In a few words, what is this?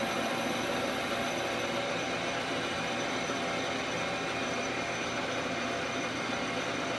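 metal lathe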